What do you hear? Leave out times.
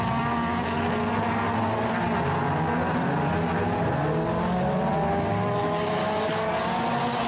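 A pack of Folcar racing cars running together, several engines revving and changing gear, their notes rising and falling over one another.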